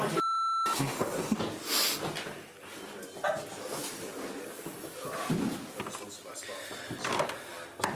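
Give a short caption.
Indistinct voices of people talking as they move along a narrow corridor.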